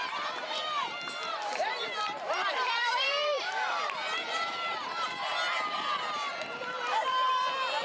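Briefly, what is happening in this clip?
Spectators and teammates yelling and cheering on runners in a relay race: many overlapping high-pitched shouts, loud and without a break.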